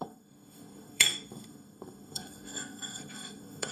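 Metal spoon clinking and scraping against a glass bowl while stirring raw prawns coated in curry powder. A loud ringing clink comes about a second in and another near the end, with softer scrapes between.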